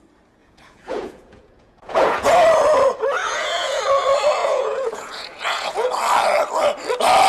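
Loud screaming and roaring starts about one and a half seconds in and keeps on, several cries overlapping. Before that it is mostly quiet apart from one short cry.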